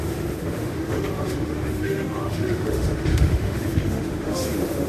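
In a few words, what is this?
street ambience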